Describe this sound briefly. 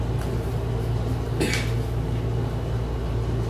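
A steady low mechanical hum from a household fan or appliance motor.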